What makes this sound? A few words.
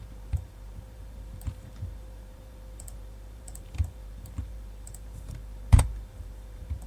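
computer mouse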